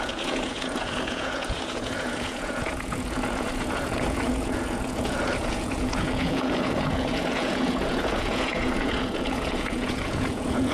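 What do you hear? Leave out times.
Mountain bike rolling on a dirt singletrack: steady tyre and drivetrain noise that grows louder as the ride goes on.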